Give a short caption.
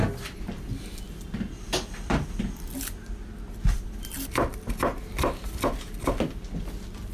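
Chef's knife chopping red onion on a wooden cutting board, the blade knocking sharply on the wood.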